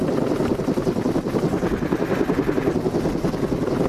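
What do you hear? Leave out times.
Helicopter running loudly and steadily close by, its rotor and engine noise constant throughout.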